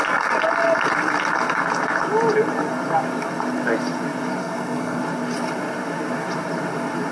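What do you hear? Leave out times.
Golf gallery applauding an approach shot that finishes close to the pin.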